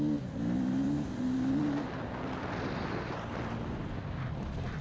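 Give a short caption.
KTM 250 EXC-F four-stroke single-cylinder enduro engine running under way, its revs rising and falling again and again as the bike accelerates and shifts, with wind noise on the microphone.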